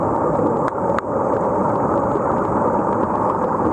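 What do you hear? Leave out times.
Steady, dense underwater rushing and bubbling from air venting out of sea-walk diving helmets, heard through a camera underwater, with a few faint clicks.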